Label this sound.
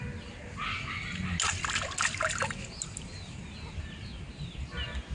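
outdoor ambience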